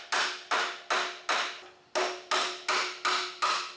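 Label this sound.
hammer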